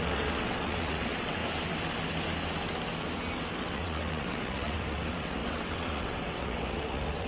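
Rushing surf in a river-mouth channel, with the steady low drone of motorised wooden fishing boats running through it.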